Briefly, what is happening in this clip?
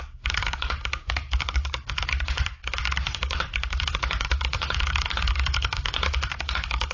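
Akko 3068B 65% mechanical keyboard, stock and unmodded, with Akko Jelly Purple tactile switches in a steel plate, being typed on quickly and continuously.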